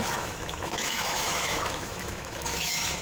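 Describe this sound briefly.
A metal ladle stirring rice through boiling spiced water in a cooking pot. It scrapes repeatedly and clicks now and then against the pot over a steady bubbling hiss.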